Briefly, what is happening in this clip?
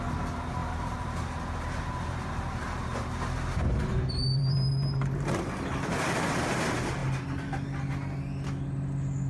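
Garbage truck engine running with its hydraulic rear bin lifter raising and tipping a wheelie bin of plastic bottles.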